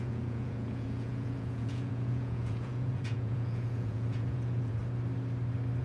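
Steady, unchanging low mechanical hum from a running machine, over a constant background noise, with a couple of faint clicks in the middle.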